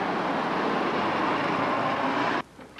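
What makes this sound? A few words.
vehicle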